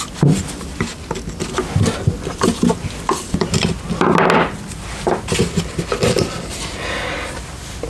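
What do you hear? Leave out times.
A screwdriver backing small screws out of a metal throttle body, with irregular clicks and knocks of metal parts being handled on a wooden workbench as the idle air controller comes off.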